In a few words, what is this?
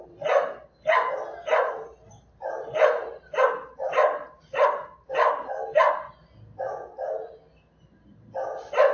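dog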